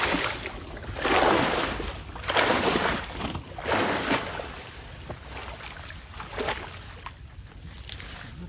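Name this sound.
water splashing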